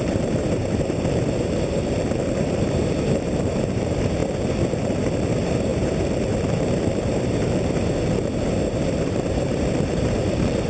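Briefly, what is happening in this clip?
Steady rush of airflow over a wing-strut-mounted camera on a Comet FK12 biplane gliding down to land after an engine failure.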